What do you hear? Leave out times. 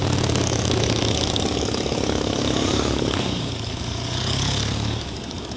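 A group of motorcycles and scooters running together.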